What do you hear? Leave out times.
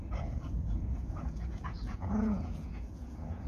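A Hungarian Vizsla and a yellow Labrador Retriever tussling over a ball in play.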